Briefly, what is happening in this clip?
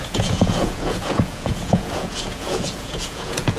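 Hands rubbing and shuffling things about on a wooden worktable, with a few sharp knocks and taps scattered through.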